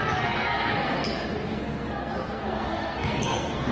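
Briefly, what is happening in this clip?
Volleyball rally in a large gym: the ball struck again and again with sharp smacks, players and spectators shouting in the hall.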